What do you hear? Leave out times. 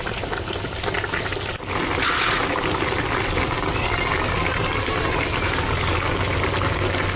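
Tilapia pindang broth bubbling at a boil in a pan, slowly getting louder.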